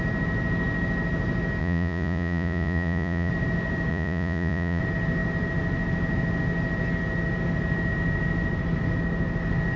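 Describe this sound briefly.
Tour helicopter in cruising flight, heard from inside the cabin: a steady engine and rotor drone with a steady high whine running over it.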